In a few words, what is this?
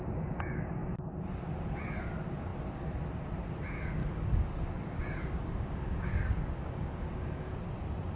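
crow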